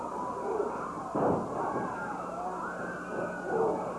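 Arena crowd of wrestling fans yelling and shrieking during the action, many voices rising and falling together, with a brief louder surge about one and a half seconds in.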